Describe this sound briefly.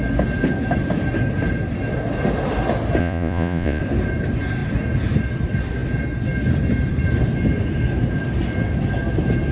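Empty centerbeam flatcars of a CN freight train rolling steadily past at a level crossing: a continuous loud rumble of steel wheels on rail. A steady high tone runs over it without a break.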